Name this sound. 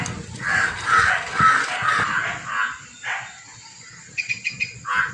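crow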